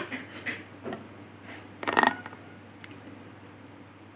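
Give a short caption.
Bananas sizzling as they deep-fry in hot oil.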